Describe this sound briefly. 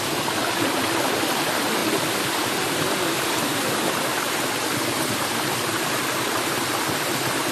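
Shallow rocky stream rushing and cascading over stones, a steady even hiss of running water.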